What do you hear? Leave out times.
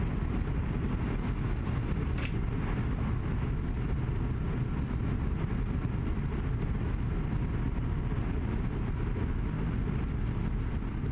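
A passenger train running at speed, heard from inside the carriage: a steady low rumble of wheels on track, with a few sharp clicks.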